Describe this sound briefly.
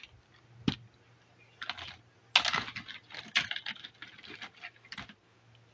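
Small hard-plastic toy pieces clicking and tapping as they are handled and set down on a hard surface.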